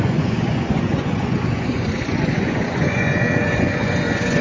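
Steady rumbling rush of a river in flood, wide brown floodwater running high. A faint thin tone joins it about three seconds in.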